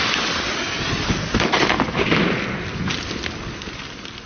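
Funke B-class firecrackers going off: one sharp, loud bang about one and a half seconds in, with several smaller pops scattered around it over a hiss that fades away.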